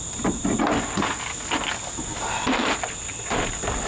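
Knocks, thuds and scraping as a person climbs onto a pickup's tailgate into the truck bed and shifts a plastic cooler by its handle, several sharp knocks spread through the few seconds. A steady high insect trill runs underneath.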